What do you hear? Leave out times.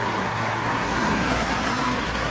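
Street traffic noise.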